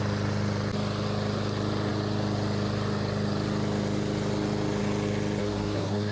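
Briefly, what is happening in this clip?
Craftsman M260 walk-behind mower's 163cc Briggs & Stratton engine running steadily at a constant speed while it is pushed across and cutting grass.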